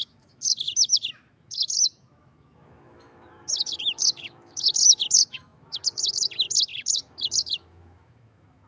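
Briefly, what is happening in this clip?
Yellow-fronted canary (Mozambique canary) singing.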